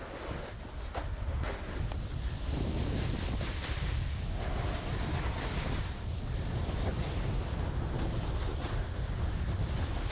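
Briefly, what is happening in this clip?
Snowboard sliding and scraping over sun-cupped spring snow, a continuous hiss that surges and eases through repeated turns, mixed with wind rushing over the camera's microphone.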